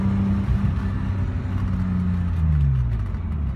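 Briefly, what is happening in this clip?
A 1986 BMW 535i's 3.4-litre straight-six heard from inside the cabin while driving, through a Supersprint cat-back exhaust with the resonator deleted. The revs climb and drop sharply at each gear change, several times over.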